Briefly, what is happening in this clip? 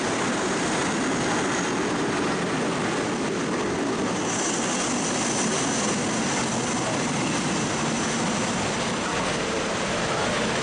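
Vintage New York City subway train rolling out of an underground station, a steady loud rumble of its wheels on the rails that carries on as it pulls into the tunnel.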